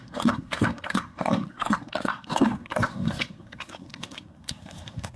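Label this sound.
dog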